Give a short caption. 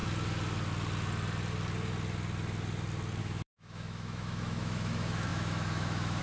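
Toro TimeCutter MR 4275 MyRide zero-turn mower running steadily while its blades cut grass.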